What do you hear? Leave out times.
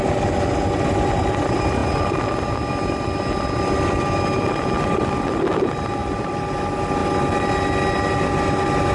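Helicopter engine and rotor noise inside the cabin in flight: a steady drone with several steady high whining tones over it.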